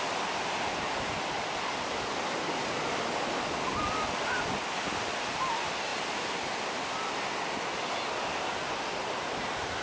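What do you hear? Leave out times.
Lake Michigan surf breaking on a sand beach: a steady rush of waves, with wind buffeting the microphone.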